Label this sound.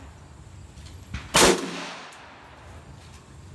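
rifle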